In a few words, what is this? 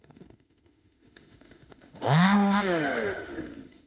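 chainsaw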